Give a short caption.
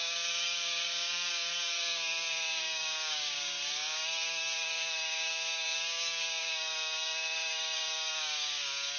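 Stihl MS661 two-stroke chainsaw with a 36-inch bar and full-skip chisel chain cutting hard oak.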